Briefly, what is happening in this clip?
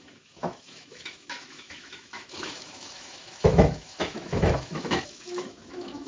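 Kitchen tap running into a stainless steel sink during dishwashing, with repeated knocks and clatters as pans, a plate and glass pot lids are rinsed and set down in the sink.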